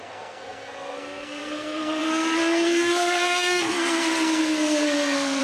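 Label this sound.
race car engine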